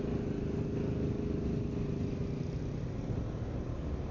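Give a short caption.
Road vehicle noise with wind buffeting the microphone, as from riding along a busy street.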